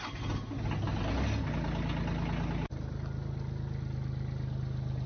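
Bobcat skid-steer loader's diesel engine starting after a glow-plug preheat. It cranks for about a second, catches and rises in pitch, then settles into a steady idle.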